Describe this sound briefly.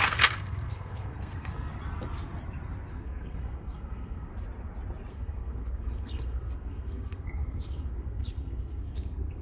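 Small birds chirping faintly in short high notes, over a steady low outdoor rumble.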